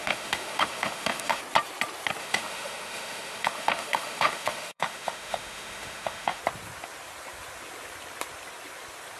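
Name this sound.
knocking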